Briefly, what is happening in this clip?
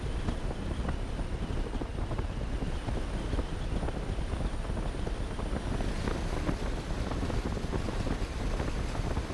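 Wind buffeting the microphone of a GoPro mounted on the outside of a moving car, a steady low rumble mixed with road noise. A faint, steady high whine sits above it.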